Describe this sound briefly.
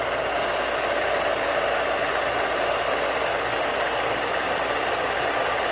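A film projector running steadily, an unchanging mechanical whirr.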